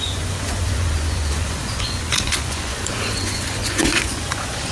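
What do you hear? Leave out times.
Oracle cards being handled.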